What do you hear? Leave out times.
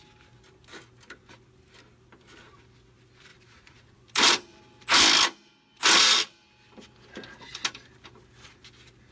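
Cordless impact wrench run in short, loud bursts on the airbag mounting nuts.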